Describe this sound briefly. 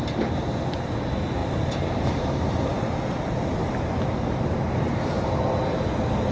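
Steady low rumble of outdoor background noise.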